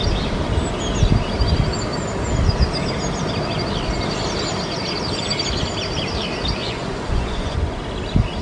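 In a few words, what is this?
songbird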